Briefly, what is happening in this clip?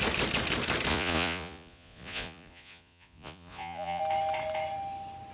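A house door being handled and opened, with knocks, thumps and rustling.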